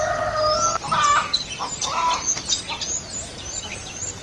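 Domestic chickens calling: a long held call at the start, then shorter clucking calls about one and two seconds in. Small birds chirp throughout.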